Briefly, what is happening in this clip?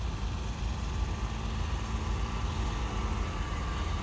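Diesel engines of MAN heavy-haul prime-mover trucks running with a deep, steady rumble as their low-bed trailers go by.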